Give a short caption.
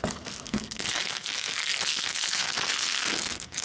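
Foil trading-card pack wrappers of a 2020 Bowman Draft Jumbo box being torn open and crinkled, almost continuously with short pauses, as the packs are opened one after another.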